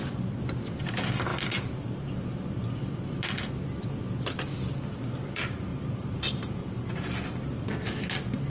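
Small plastic model-kit sprues and parts clicking and clattering as they are picked up, shifted and set down on a cutting mat: about ten light, irregular clicks, over a steady low hum.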